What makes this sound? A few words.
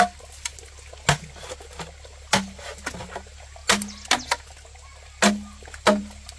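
water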